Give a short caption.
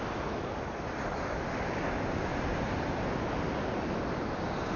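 Pacific Ocean surf breaking and washing up the shore: a steady, loud rush of waves.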